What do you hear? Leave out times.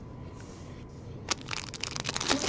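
Foil wrapper of a 2022 Bowman Baseball trading-card pack being torn open and crinkled.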